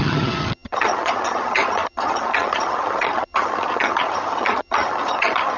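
Table-tennis rally: a ping-pong ball clicking sharply on the table and bats, about two to three hits a second. A steady low hum comes before it for the first second.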